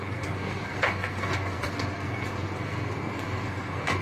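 Steady hiss and low hum of a pot of vegetables cooking on a stove, with two sharp clicks, one about a second in and one near the end.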